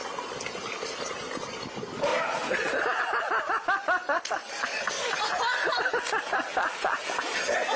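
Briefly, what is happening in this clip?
People laughing hard in quick repeated bursts over the wash of swimming-pool water.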